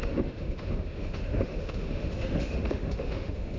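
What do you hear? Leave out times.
Horse galloping on grass.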